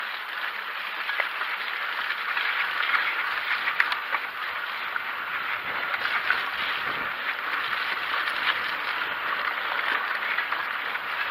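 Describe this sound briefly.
Full-suspension mountain bike rolling along a wet, muddy singletrack: a steady hiss of tyres on mud and grass with rattle from the bike, and a few sharp clicks.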